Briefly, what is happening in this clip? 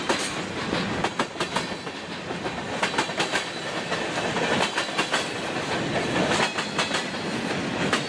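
Freight train of tank cars and covered hoppers rolling past, its steel wheels clacking over rail joints again and again over a steady rolling noise.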